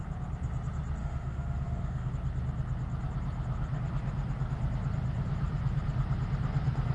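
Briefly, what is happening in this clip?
ALCO diesel locomotive approaching at speed: its engine rumble grows steadily louder throughout.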